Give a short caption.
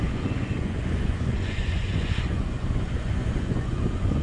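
Motorcycle engine running steadily under way, mixed with wind rushing over the rider's helmet-mounted microphone.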